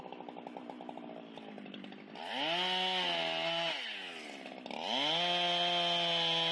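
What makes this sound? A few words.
chainsaw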